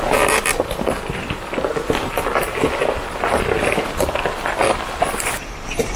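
Tyres crunching and popping over loose stones and rock as an Isuzu D-Max pickup camper crawls along a rough gravel track, with many irregular clicks and knocks over a low rumble.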